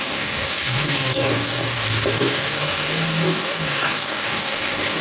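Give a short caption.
Masala sizzling in hot oil in a kadai while a steel spatula stirs and scrapes, with scattered sharp taps of the spatula on the pan.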